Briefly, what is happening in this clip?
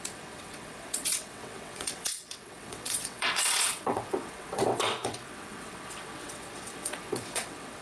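Brass Master Lock No. 150 padlock being worked with its key, the steel shackle opened and pressed shut.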